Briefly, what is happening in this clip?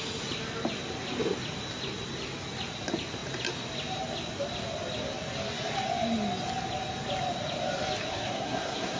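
Outdoor ambience.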